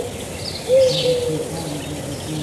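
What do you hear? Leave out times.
Birds chirping in short, repeated calls throughout.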